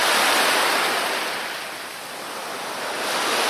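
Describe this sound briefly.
Black Sea surf.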